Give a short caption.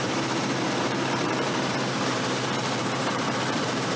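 Diesel engine and propeller of a Cessna 172 running steadily with an even drone and hum that do not change.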